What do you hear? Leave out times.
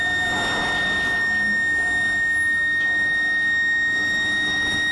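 Medium-frequency induction heating coils and their power supply giving a steady, high-pitched whine while heating a steel slab, over a rumbling haze of roller-line machinery.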